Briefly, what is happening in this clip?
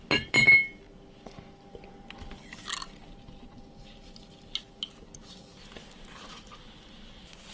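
Workbench handling sounds: a glass jar and its plastic lid clinking as it is opened, scattered knocks as the blocks are set down.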